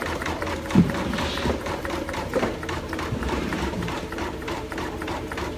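Computerised embroidery machine stitching out a design, its needle going with a fast, even clatter, with a soft knock about half a second in.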